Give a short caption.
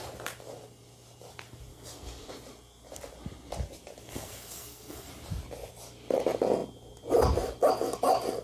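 Scissors cutting through net fabric.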